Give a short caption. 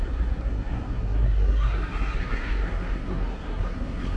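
City street ambience.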